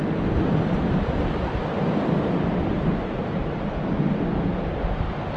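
Steady rushing of wind on the microphone mixed with ocean surf, with a low hum underneath.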